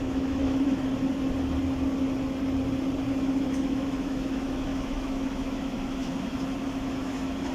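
A machine running with a steady hum: one constant low tone over an even hiss.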